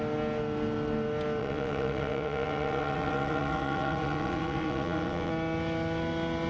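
BMW Z4 M Coupé's S54B32 3.2-litre straight-six accelerating in one gear, heard from inside the cabin. Its pitch climbs slowly and steadily, and the sound breaks off near the end.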